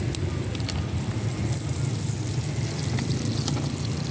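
Pentol balls frying in hot oil in a multi-cup metal mould pan, the oil sizzling with many small irregular crackles, over a steady low rumble.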